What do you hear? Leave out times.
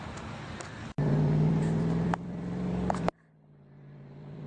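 Motor vehicle engine running, over several edited clips.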